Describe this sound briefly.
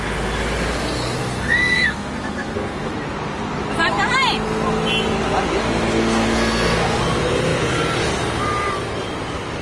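Steady road-traffic noise with people's voices mixed in, and a few short rising-and-falling calls rising above it.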